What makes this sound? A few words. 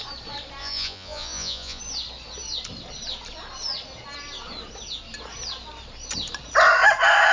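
rooster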